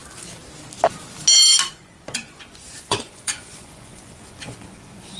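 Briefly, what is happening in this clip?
Metal tools and tyre levers clinking and knocking on concrete while a motorcycle's front tyre is worked off its spoked rim.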